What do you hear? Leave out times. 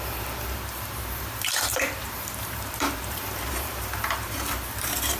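Steel spoon stirring hot milk in an aluminium pot, with a few faint, scattered clinks and splashes as diluted vinegar is poured in little by little to curdle the milk into chhena.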